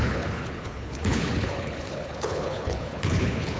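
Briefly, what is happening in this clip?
Basketball dribbled on a hardwood court.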